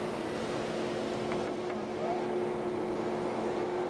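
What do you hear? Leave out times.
A machine churning damp sawdust in its steel hopper runs steadily, with a constant mid-pitched hum over a rushing noise and a few faint clicks.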